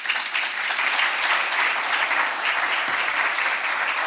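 An audience applauding steadily, the many hand-claps merged into a dense wash of sound.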